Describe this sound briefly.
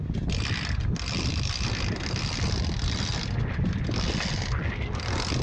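A sailboat's halyard rope being hauled hand over hand, running through its blocks in a series of rasping bursts, one for each pull. Wind rumbles on the microphone throughout.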